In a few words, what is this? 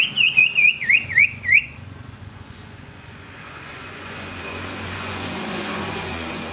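leafbird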